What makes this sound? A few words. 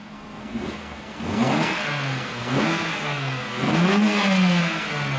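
car engine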